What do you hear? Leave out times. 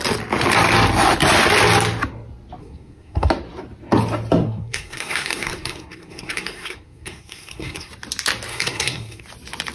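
Shiny metallised plastic snack wrappers crinkling and rustling in irregular bursts as individually wrapped biscuit packets are handled.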